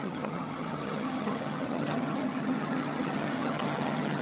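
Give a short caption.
Yellow Duckmarine amphibious DUKW tour vehicle driving past, its engine a steady low drone that grows louder as it comes alongside.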